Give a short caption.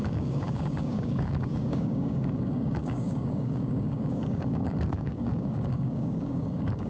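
Steady rumble of wind buffeting a handlebar-mounted action camera's microphone, with road noise from a road bike rolling on asphalt and scattered small clicks and rattles.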